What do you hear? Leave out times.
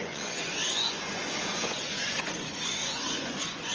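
Radio-controlled monster trucks racing, their motors whining up and down in pitch over crowd chatter.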